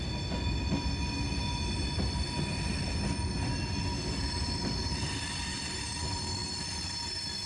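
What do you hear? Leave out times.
Open box freight wagons rolling past on a curve: a steady rumble of wheels on rail.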